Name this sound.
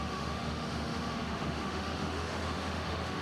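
diesel truck engine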